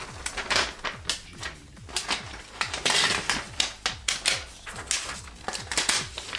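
Paper protective wrap being peeled and ripped off a new tablet by hand: a dense, crackling tearing rustle broken by many sharp rips.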